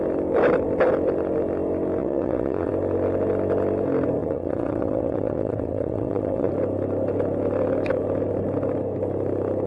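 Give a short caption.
Quad ATV engine running under way along a dirt trail.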